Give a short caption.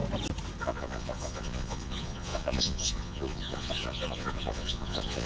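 Chickens clucking in short, scattered calls.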